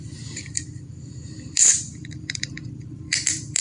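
Aluminium beer can being cracked open by its pull-tab: a short sharp hiss about two seconds in, then a few small clicks of the tab, with one sharp click near the end.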